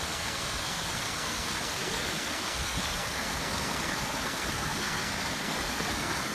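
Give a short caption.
Heavy hailstorm: hailstones pelting the ground in a dense, steady clatter.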